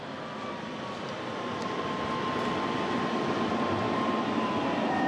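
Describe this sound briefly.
Gauge 1 model trains running on the layout.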